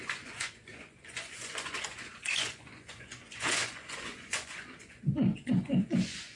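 Tortilla chips rustling and crunching as hands pick through a heaped tray of nacho chips and people eat them, in short irregular crackles. A short burst of laughter comes about five seconds in.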